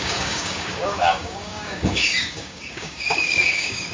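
Cardboard boxes being handled and sent down a roller conveyor, with a rattle of rollers and a sharp thump about two seconds in.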